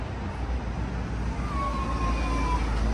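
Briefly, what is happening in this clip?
Busy city street ambience: a steady low rumble of road traffic.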